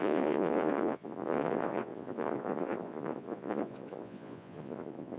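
Wind buffeting the camera microphone: a loud rushing noise that swells and fades in gusts, with a brief drop-out about a second in.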